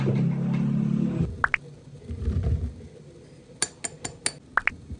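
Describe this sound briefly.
Dry ingredients tipped from a glass bowl into a stainless steel mixing bowl.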